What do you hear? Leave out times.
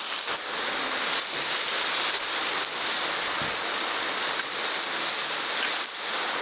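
Beef slices sizzling on a hot griddle pan over a portable butane stove: a steady frying hiss dotted with many small pops and crackles.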